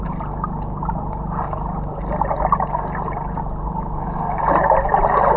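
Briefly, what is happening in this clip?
Water moving underwater in a swimming pool, heard through the submerged camera as a muffled, crackly gurgle with bubbling.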